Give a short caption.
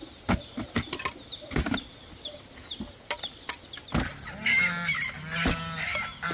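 Machete blade chopping cassava roots off their woody stems: sharp single chops at irregular intervals, with knocks of roots landing.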